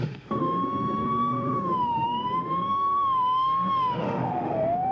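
Ambulance siren wailing over road noise. It cuts in suddenly about half a second in, its pitch rising and falling slowly and unevenly, with a deeper dip near the end.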